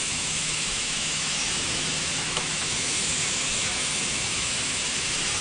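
Woodworking machinery running with a steady, loud hiss, with a faint tick about two and a half seconds in.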